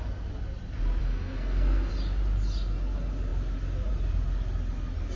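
Outdoor village-square ambience: a steady low rumble, faint background voices, and a few short high chirps about midway and near the end.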